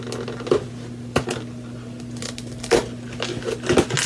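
Cardboard advent calendar door being pushed in and torn open along its perforations by fingers: a few separate short cardboard snaps and small tears, the loudest about three seconds in.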